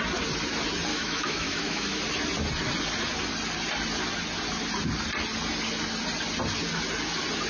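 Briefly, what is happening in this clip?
Aquarium water sloshing and splashing as a man wades in the tank trying to net a tarpon, with scattered small splashes.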